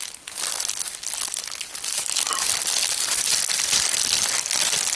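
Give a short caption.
Hands handling a sticky Oreo and cream cheese dough in a glass bowl and rolling it into balls.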